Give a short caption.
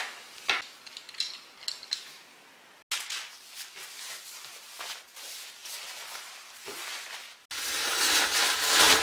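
A crinkly waterproof mattress-topper sleeve and its packaging being handled, with on-and-off rustling, crinkling and small clicks.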